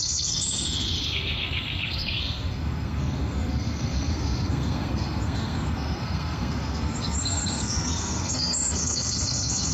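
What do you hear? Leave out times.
Woodland birdsong.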